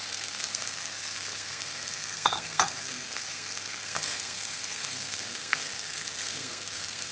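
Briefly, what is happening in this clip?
Chicken and vegetable stir-fry sizzling in a wok: a steady frying hiss, with a few sharp clacks as the food is stirred.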